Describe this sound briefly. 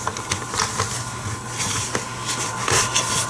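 Hard plastic toy track pieces being handled and fitted together: irregular clicks, taps and rubbing of plastic on plastic, with a few sharper snaps, over a faint steady hum.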